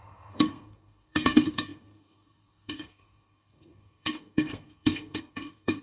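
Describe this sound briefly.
Popcorn kernels popping in a pan under a glass lid.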